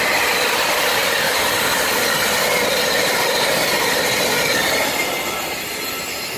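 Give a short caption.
Freight train passing through at speed, its wagon wheels rumbling and squealing on the rails.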